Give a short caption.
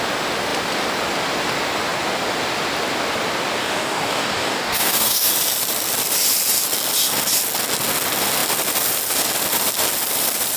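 Pork belly slabs sizzling and crackling on a hot griddle pan over a gas burner.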